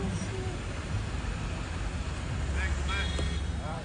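Low, steady rumble of vehicle engines at a roadside, from idling and passing traffic including a semi truck, with faint voices over it.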